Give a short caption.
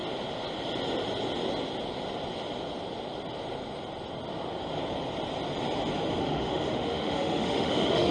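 Ocean surf breaking and washing over a rock ledge.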